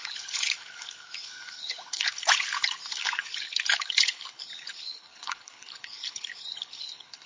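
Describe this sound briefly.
Hands swishing and rubbing skinned frogs in a coconut-shell bowl of water to wash them.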